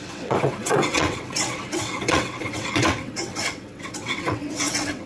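Wire whisk clinking and scraping against a stone-coated saucepan in quick, irregular strokes, starting about half a second in, as flour is whisked into melted butter for a roux.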